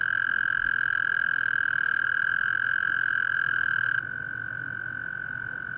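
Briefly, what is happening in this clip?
American toads trilling: several long, steady, high trills overlap.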